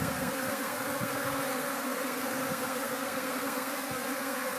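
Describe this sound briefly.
A swarm of honeybees flying around their hive entrance, making a steady buzzing hum.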